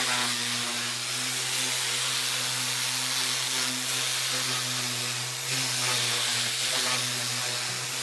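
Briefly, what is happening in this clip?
Handheld electric rotary sander with a dust-extraction hose running continuously while sanding weathered wooden shingle siding. The motor's pitch wavers as the pad is pressed into the wood, over a steady hiss.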